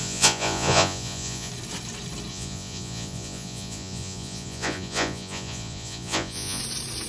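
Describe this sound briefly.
Sausages sizzling in a frying pan, a steady hiss, with scattered clicks and scrapes of a silicone spatula against a small pan as a garlic-herb mixture is spread onto bread slices.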